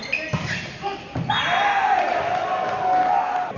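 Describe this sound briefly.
Volleyball being struck by hands and forearms in play.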